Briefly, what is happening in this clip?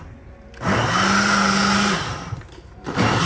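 Countertop blender running in three bursts with two short stops between them, blending fruit, ice cream and milk into a shake. Its motor pitch climbs each time it spins up.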